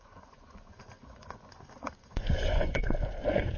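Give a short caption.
Underwater sound picked up by a freediver's camera.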